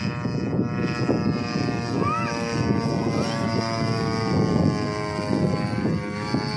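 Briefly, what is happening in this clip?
Homemade RC plane's grass-cutter engine running at a steady buzzing pitch in flight overhead.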